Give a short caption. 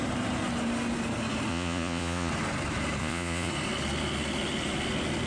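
Heavy vehicle engines, buses and trucks, running in slow traffic up a steep climb.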